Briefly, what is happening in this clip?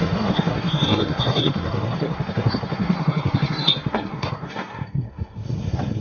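Motorcycle engine running at low speed.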